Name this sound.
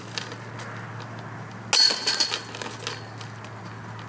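disc golf basket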